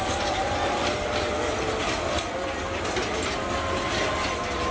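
Container freight train's flat wagons rolling past on the rails: a steady rumble with a rhythmic clickety-clack of wheels over the rail joints and thin, steady metallic squealing tones above it.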